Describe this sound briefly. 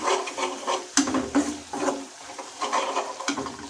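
Onion and spice masala sizzling in hot oil while a slotted metal spatula stirs it, scraping against the metal kadai in irregular strokes.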